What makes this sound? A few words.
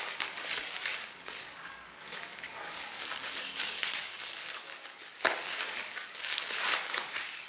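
plastic wrap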